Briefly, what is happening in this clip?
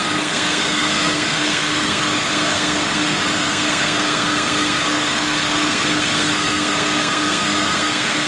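Vertical band sawmill for round logs running and sawing a log fed on its carriage: a steady, loud machine noise with a constant hum.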